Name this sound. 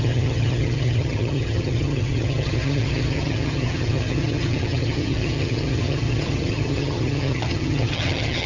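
trickling water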